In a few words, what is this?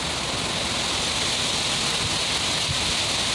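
background noise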